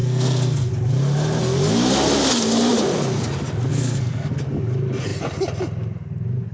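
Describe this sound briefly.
Side-by-side off-road buggy's engine revving hard under load.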